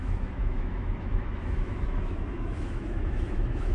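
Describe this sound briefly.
Road and wind noise inside a moving Tesla: a steady low rumble with no engine note.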